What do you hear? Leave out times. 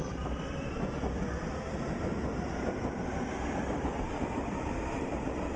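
Munich U-Bahn electric train accelerating away from the platform: the whine of its electric traction drive rises in pitch in several tones over a steady rumble of wheels on rail.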